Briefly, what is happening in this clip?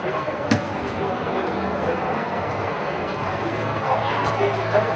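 Indistinct voices and chatter echoing in a stadium players' tunnel, over a steady background hum of the ground.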